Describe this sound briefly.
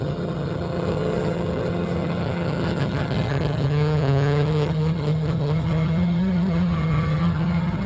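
Onboard a Club 100 racing kart: its two-stroke engine runs hard throughout.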